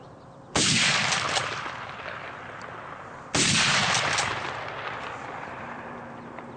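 Two loud gunshots close by, about three seconds apart, each with a long echoing tail that fades over a couple of seconds.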